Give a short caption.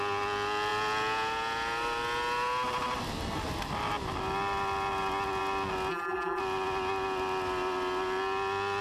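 Dwarf race car's motorcycle-derived engine running hard at high revs, heard from inside the car.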